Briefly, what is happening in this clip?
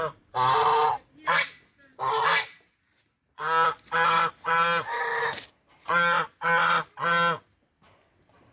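Brown Chinese geese honking, short loud calls in quick runs of three or four with brief pauses between runs; the geese are hungry.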